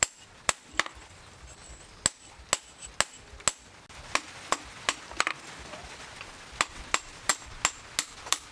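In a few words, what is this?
hammer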